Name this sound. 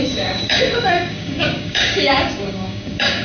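bell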